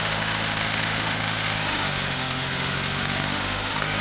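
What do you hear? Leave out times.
New Holland tractor's diesel engine running steadily under load, pulling a loaded sugarcane trolley.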